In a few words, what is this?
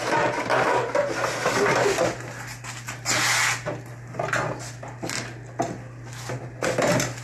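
sluice box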